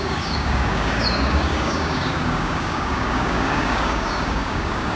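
Steady background rumble like distant traffic, with several short high chirps, each falling in pitch, in the first half and again about three and a half seconds in.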